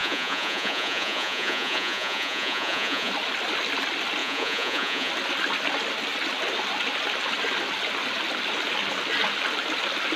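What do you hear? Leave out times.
Shallow rocky river running steadily, a constant rush of water over stones.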